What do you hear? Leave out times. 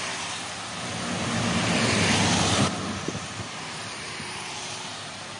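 Road traffic of cars and motorcycles driving past close by, each engine swelling and fading as it goes.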